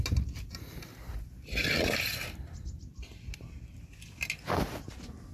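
Metal spoon stirring and scraping meat in a frying pan over a wood fire, with scattered knocks and one longer scrape about one and a half seconds in.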